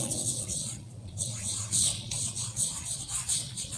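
Chalk writing on a blackboard: a run of short, quick chalk strokes as a word is written out.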